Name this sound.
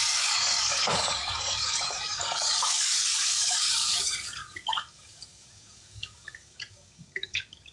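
sizzling pan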